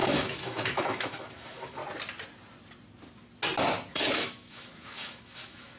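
Hard knocks and clatter of the hand brace and auger bit being handled on the wooden workbench right after the bit has bored through: two sharp knocks about half a second in and two louder ones about three and a half seconds in.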